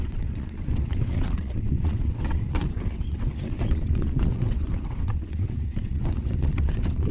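Mountain bike clattering over a rough, rooty trail descent: many sharp clicks and knocks of the chain and frame over a steady low rumble of tyres and wind on the camera microphone.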